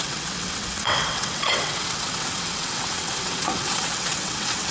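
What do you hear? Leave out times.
Onions sizzling in a stainless steel pan as they are stirred, with garlic and ground spices being added.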